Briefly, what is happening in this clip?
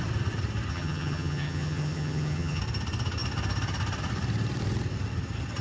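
Small gasoline engines of Tomorrowland Speedway cars running as the cars drive around the track, a steady engine drone.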